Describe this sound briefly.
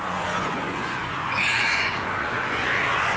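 Car running on the road: a steady engine hum under a wavering rush of road and wind noise coming in through the open side window.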